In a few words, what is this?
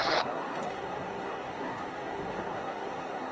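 surf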